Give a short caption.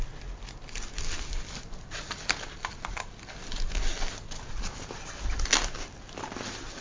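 Nylon fabric of a baby play yard's changing station rustling and crinkling as it is handled and fastened to the frame, with scratchy rips of Velcro straps.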